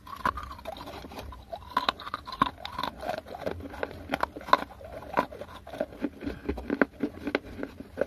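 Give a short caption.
Close-up chewing of baked clay pieces coated with a creamy paste: a rapid, uneven run of crisp crunches and clicks.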